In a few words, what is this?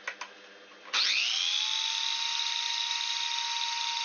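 drill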